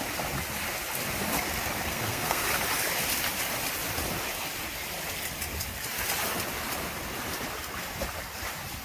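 Water rushing and splashing along the hulls of a Windrider 17 trimaran sailing fast through chop, with wind buffeting the microphone in gusts.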